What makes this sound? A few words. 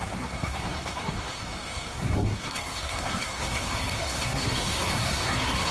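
steam train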